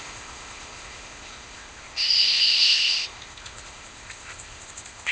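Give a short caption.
Iberian magpie giving harsh, rasping calls.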